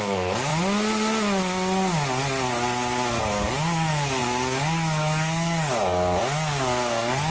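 Gasoline chainsaw cutting through a tree trunk, the engine's pitch sagging under load in the cut and picking back up again and again.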